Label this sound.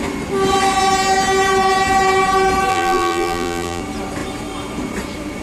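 train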